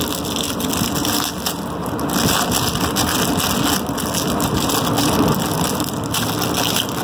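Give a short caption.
Thin clear plastic packaging bag crinkling and crackling as fingers pull and tear at it to open it, an uneven run of small crackles throughout.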